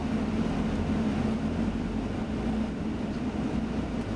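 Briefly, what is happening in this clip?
London bus running in traffic, heard from inside the cabin: a steady engine drone with a constant low hum over road rumble.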